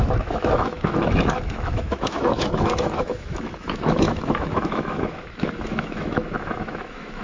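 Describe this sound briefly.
Mountain bike ridden fast down a rough trail: wind rumbling on the microphone, with constant rattling and frequent sharp knocks from the bike over bumps and rocks.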